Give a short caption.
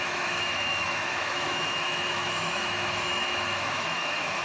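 Electric hand mixer running steadily with a high motor whine, its twin wire beaters whipping gelatin-and-sugar marshmallow mixture in a glass bowl until it turns white and creamy.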